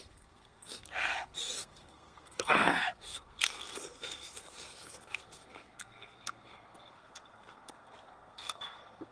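Close-up eating sounds of crispy fried chicken: crunching, chewing and small wet mouth clicks, with one short loud vocal sound about two and a half seconds in.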